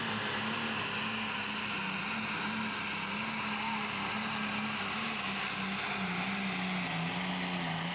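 Turbocharged diesel engine of a 10,000 lb pro stock pulling tractor running hard under full load while dragging the sled. The note is loud and steady, dropping slightly after about six seconds and then wavering.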